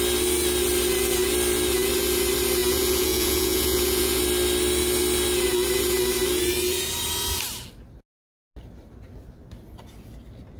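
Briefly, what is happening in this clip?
Hand-held rotary tool spinning a foam polishing pad with finishing compound against a model car body's 2K clear coat: a steady high whine, the final polishing stage.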